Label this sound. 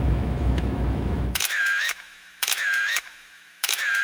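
camera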